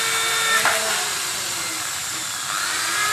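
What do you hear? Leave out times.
Corded electric drill boring into an aluminium door frame for a pivot hinge's axis.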